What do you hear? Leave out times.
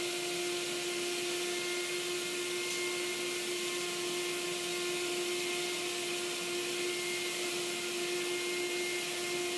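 Vacuum cleaner running steadily, a constant motor whine over the rush of suction, as its hose nozzle is worked over a mattress.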